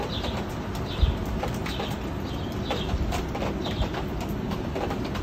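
A small bird chirping over and over, short high notes about once or twice a second, over a steady low hiss. A single low bump about half a second in.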